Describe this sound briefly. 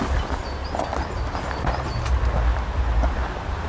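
Footsteps on a stony, rocky trail, with scattered knocks and clicks from loose stones, over a low steady rumble.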